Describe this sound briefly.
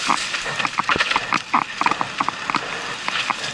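Canyon Strive enduro mountain bike clattering and rattling down a rough dirt singletrack: a constant run of irregular knocks from chain, frame and tyres going over roots and stones, over tyre and wind noise.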